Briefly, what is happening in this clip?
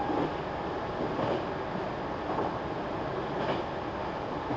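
Meitetsu 3300 series electric train running, its VVVF inverter and traction motors whining in several tones that climb steadily in pitch as the train picks up speed.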